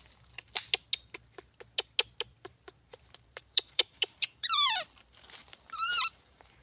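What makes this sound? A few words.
monkey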